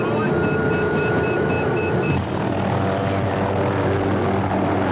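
Hughes 500D helicopter running with its rotor turning and a high turbine whine, taking off. About two and a half seconds in, the sound briefly dips and changes to a steady, lower drone of several tones.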